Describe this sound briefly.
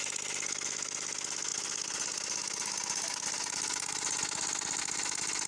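Small stationary engine running steadily, turning a chain-and-sprocket drive to the wooden rollers of a sugarcane crusher.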